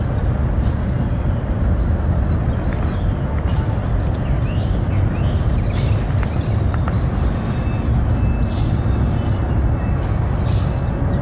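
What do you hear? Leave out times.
Outdoor ambience: a steady low rumble with scattered faint clicks and a few brief high chirps.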